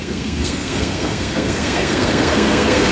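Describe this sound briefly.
Six-axle diesel freight locomotive approaching with its engine running low, sounding its horn in the grade-crossing pattern: two long blasts, one short, one long.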